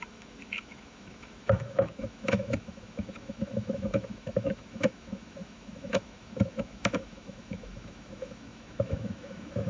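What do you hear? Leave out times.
Plastic and metal parts of a Nikon 18-55mm zoom lens clicking and tapping as they are handled and fitted back together.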